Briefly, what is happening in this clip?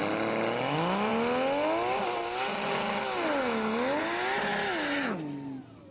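Toyota Mark II drag car doing a burnout on water-wetted tyres to warm them.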